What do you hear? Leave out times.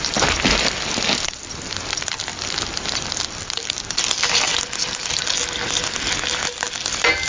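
Two whole brook trout sizzling in butter in a stainless steel pan: a steady crackle of fine spattering pops, with the odd sharper pop.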